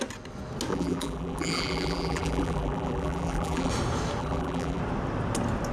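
Sharp small clicks and a brief scrape of a plug-on thermal overload protector and its wire connectors being worked off a refrigerator compressor's terminal pins by hand.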